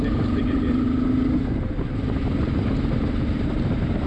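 Motorcycle engine running steadily while riding, mixed with rushing wind noise; the engine note eases off about one and a half seconds in.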